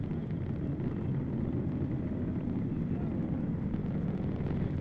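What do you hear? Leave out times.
Saturn V launch vehicle's five F-1 first-stage engines running at full thrust during liftoff and climb-out: a loud, continuous low rumble.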